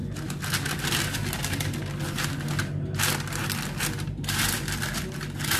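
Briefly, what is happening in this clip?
Sheet of baking paper crinkling and rustling as hands spread it out and press it down, in irregular bursts with short pauses between.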